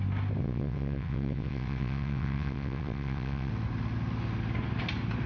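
Six-wheel dump truck's diesel engine running steadily while its hydraulic hoist tips up the loaded soil bed. Two short clicks, one at the start and one about four and a half seconds in.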